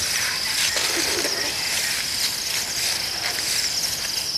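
Insects chirring steadily in a high, fast-pulsing trill, with a few faint soft rustles underneath.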